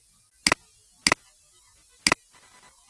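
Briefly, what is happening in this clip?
Mouse-click sounds.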